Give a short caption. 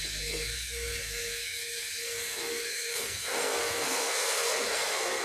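Steady hiss of a water jet from a spray nozzle rinsing foamy wheel cleaner off a car's alloy rim and tyre.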